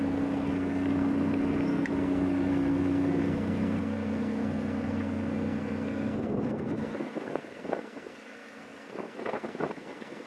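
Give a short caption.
Knocks and clatter of the mini excavator's cab door and seat.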